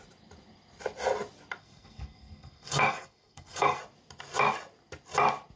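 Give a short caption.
Chef's knife slicing a carrot into rounds on a wooden cutting board: a few light cuts.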